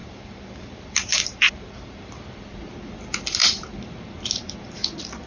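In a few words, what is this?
kitchen shears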